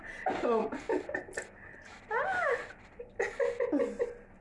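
Two women laughing in several bursts, with short voiced exclamations mixed in.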